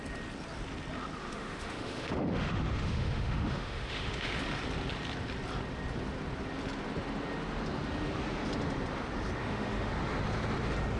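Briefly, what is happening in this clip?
Street ambience with wind rumbling on the microphone.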